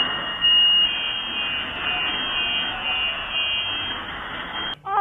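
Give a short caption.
Earthquake shaking heard on a CCTV microphone.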